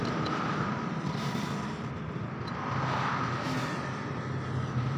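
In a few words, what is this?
angle grinder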